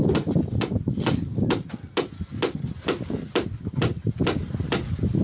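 Steady hammer blows at an even pace of about two a second, each a sharp crack, over a low rumbling background.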